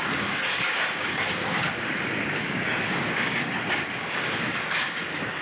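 Demolition excavator pulling at the wreckage of a collapsed building: a continuous rattle of irregular clanks and crunches from metal and concrete debris.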